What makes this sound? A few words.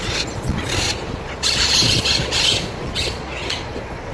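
parrot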